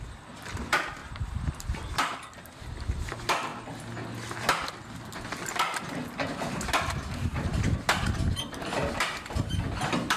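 A heavy cleaver chopping into the backbone of a hanging beef carcass: repeated sharp chops of the blade striking meat and bone, about one a second.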